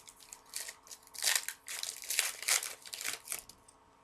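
Foil baseball card pack being torn open and its wrapper crinkled: a run of irregular crackling rips, loudest about one and a half seconds in and again near three seconds.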